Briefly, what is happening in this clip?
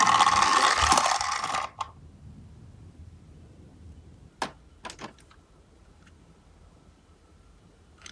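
Tin wind-up toy ambulance: its key is wound with a few clicks.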